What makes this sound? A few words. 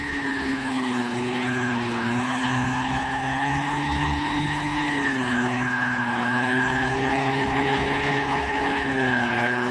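leaf vacuum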